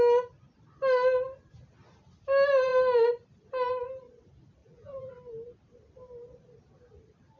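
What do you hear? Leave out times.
A child humming a run of short held notes at much the same pitch.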